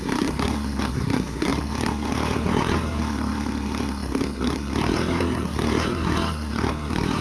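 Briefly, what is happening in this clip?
Suzuki KingQuad 750 ATV's single-cylinder engine revving hard and unevenly under load while the quad is stuck deep in thick mud, with the tyres churning and slapping mud throughout.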